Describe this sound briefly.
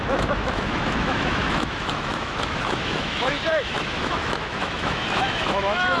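Loud, steady rush of air buffeting the camera microphone during a tandem skydive freefall, with faint shouts breaking through the wind now and then.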